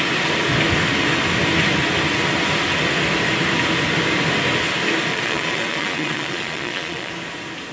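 Steady rushing ambient noise on a projected video's soundtrack, heard through the hall's speakers: it swells in at the start and slowly fades toward the end.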